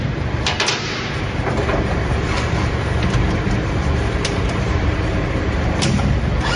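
Steady low mechanical drone, like a running engine or machinery, with a few sharp clicks scattered through it.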